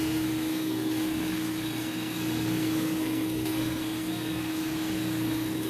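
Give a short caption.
Portable carpet-cleaning extractor running steadily: the whine of its vacuum motor, with the hiss of the wand spraying at about 300 PSI and sucking water back as it is drawn across the carpet.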